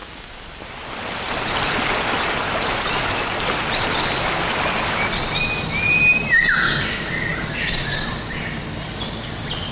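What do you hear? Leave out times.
Birds calling over a steady hiss of outdoor ambience.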